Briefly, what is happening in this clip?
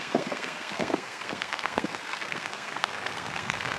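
Steady rushing noise of a swollen, fast-flowing river in flood.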